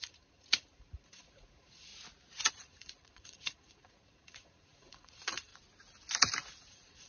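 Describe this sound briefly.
Dry dead branches being snapped and broken off a shrub by hand.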